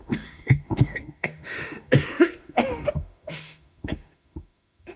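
A man's coughing fit into a handkerchief: a run of harsh coughs that weaken and die away over about four seconds, with a last small cough or two near the end.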